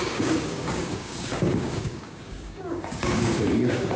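Cardboard box and packaging being handled while unboxing, with low murmured voices and a short sharp rustle or knock about three seconds in.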